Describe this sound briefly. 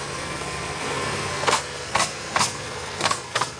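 Tractor engine idling steadily.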